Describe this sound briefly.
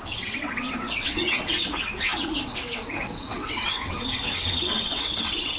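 Many cage birds, among them a common starling and Eurasian bullfinches, chirping and calling in quick, overlapping notes.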